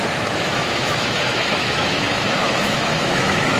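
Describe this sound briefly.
Off-road vehicle engines running in a mud pit as a stuck buggy is pulled out on a tow line.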